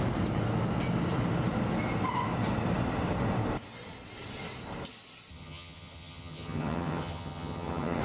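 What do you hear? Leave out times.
NJ Transit Multilevel double-deck coaches rolling past at close range: steady, loud wheel-on-rail noise.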